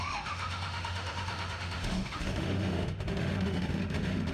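The 1988 Monte Carlo Aerocoupe NASCAR stock car's carbureted V8 running loud and steady, with the hood up. The engine grows stronger and louder about two seconds in.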